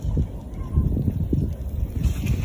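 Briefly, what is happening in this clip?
Wind buffeting the microphone, an uneven low rumble that comes and goes in gusts.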